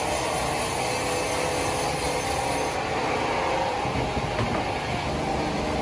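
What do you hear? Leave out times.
Large horizontal band sawmill cutting lengthwise through a big log: the blade makes a steady rasping hiss in the wood over the running saw drive.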